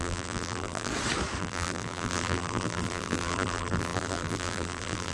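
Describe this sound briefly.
Strong snowstorm wind blowing: a steady hiss over a low, uneven rumble where gusts buffet the microphone.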